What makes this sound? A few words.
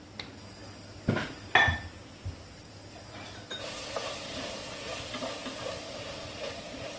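frying meat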